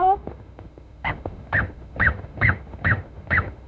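Six short, high yelps in a row, about two a second, each rising and falling in pitch. They come after a brief gliding squeal at the very start.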